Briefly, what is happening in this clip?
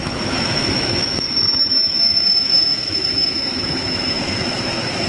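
Passenger train passing at speed: the diesel locomotive rumbles as it approaches.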